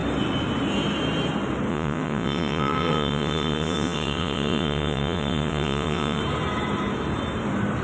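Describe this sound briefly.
Steady traffic noise of motorcycles and cars driving through a flooded street, engines mixed with the wash of water.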